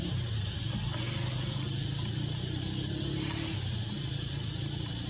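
A steady, high-pitched insect drone, even and unbroken, over a low steady rumble of forest ambience.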